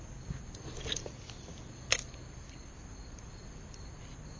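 Crickets chirping faintly in a steady, even rhythm. Over them come a few light clicks in the first second or so and one sharp click about two seconds in, from fishing rod and reel handling.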